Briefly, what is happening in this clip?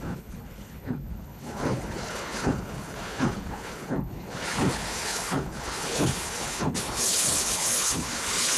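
Narrow-gauge steam locomotive starting away: regular exhaust chuffs, gradually quickening.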